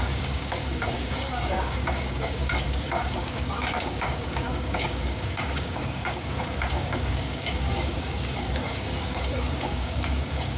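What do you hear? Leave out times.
Noodles being stir-fried in a pan: a steady sizzle with frequent clicks and scrapes of a spatula against the pan.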